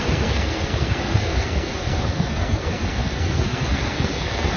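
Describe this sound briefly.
Sea surf washing onto a sandy beach in a steady, even noise, with wind rumbling on the microphone.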